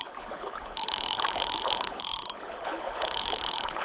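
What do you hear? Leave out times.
Click-and-pawl drag of a Redington Zero fly reel buzzing while a hooked lampam is played.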